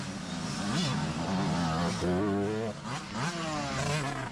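Several youth dirt bike engines revving up and down as the riders climb a steep hill, pitch rising and falling with the throttle, one bike passing close by near the end.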